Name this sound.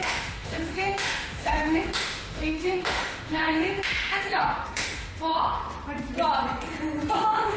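clapping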